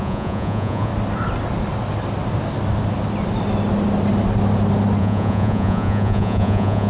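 A steady low hum that grows slightly louder about halfway through, with outdoor background noise and a few faint, short bird chirps early on.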